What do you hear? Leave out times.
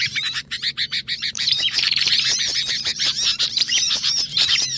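Dense, noisy chorus of many small wild birds chirping and calling over each other in fast, high, repeated notes: a lure recording for attracting small birds.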